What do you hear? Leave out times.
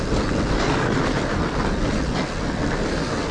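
Fat bike tyres rolling over a snowy, rutted trail, heard as a steady rushing mixed with wind on the action camera's microphone, with a handful of sharp knocks and rattles from the bike over bumps.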